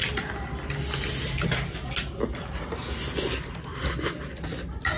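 Two people eating chow mein: noodles slurped in twice, with chewing and a few sharp clicks of forks and spoons against the plates.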